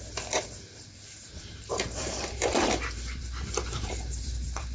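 Dogs sniffing and panting close by, with a few small clicks and one louder short thump a little under three seconds in.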